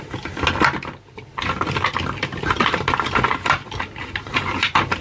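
Small plastic makeup containers being handled and sorted, giving a run of light clicks and taps, the sharpest about half a second in, with a short pause just after.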